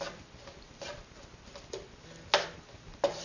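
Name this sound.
spatula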